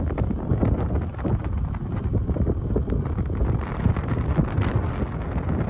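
Wind buffeting the microphone: a loud, rough, uneven rumble.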